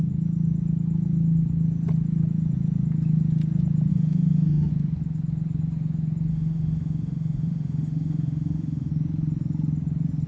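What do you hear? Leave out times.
A steady low motor hum that swells and fades several times.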